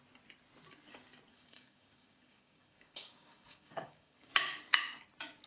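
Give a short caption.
A kitchen knife cutting a breaded chicken schnitzel on a ceramic plate.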